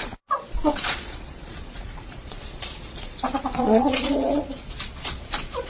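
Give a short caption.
Domestic hens clucking quietly a few times while pecking at lettuce leaves, with faint clicks throughout.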